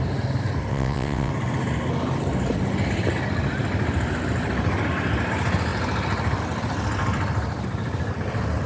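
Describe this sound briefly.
Road traffic: heavy trucks and other motor vehicles running, a steady mix of engine noise and tyre rumble. A low engine hum carries on through the latter half.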